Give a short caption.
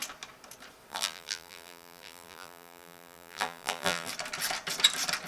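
Hand screwdriver driving the headlight trim ring screws on a 1977 Chevy C10.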